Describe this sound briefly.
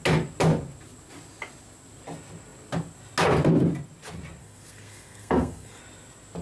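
Mallet blows on a plywood boat bulkhead, knocking a test-fitted piece back apart.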